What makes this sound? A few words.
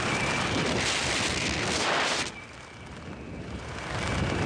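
wind noise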